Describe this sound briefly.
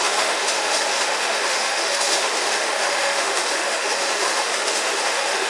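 SMEG EGF03 espresso machine's built-in grinder grinding a dose of about 18 g of coffee beans into the portafilter.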